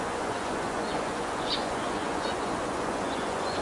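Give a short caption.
Small birds chirping now and then over a steady outdoor background hiss.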